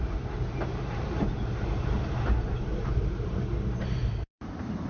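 Carriages of a 15-inch gauge miniature railway train rolling past close by: a steady low rumble of wheels on rail with a few sharp clicks. The sound cuts out for a split second near the end.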